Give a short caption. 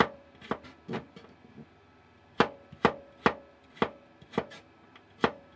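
Kitchen knife chopping a carrot on a wooden cutting board.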